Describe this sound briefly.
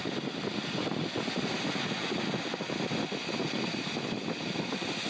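Chevy S10's 2.8 L V6 with throttle-body injection, revved by hand at the throttle.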